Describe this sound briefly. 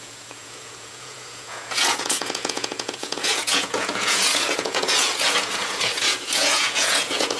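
A pet rat's claws scrabbling and clicking on a hard surface as it scampers about and plays with a hand.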